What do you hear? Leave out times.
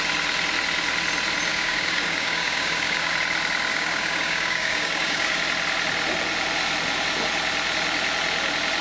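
Band sawmill running steadily: a constant mechanical drone with a high, even whine.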